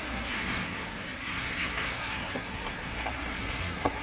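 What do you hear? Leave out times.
Freight train rolling through a yard: a steady low rumble of engine and wheels.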